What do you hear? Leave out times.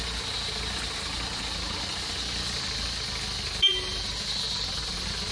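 Off-road vehicle driving over a rough track, heard from on board: a steady low engine and road rumble.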